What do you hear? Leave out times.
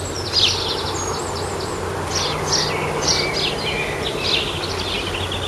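Birds chirping outdoors.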